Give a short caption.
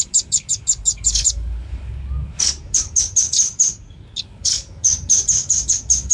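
Velvet-fronted nuthatch calls.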